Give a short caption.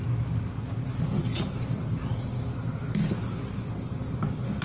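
Wooden spatula folding airy egg-white sponge batter in a stainless steel bowl: soft wet squelching with the spatula knocking and scraping against the metal side.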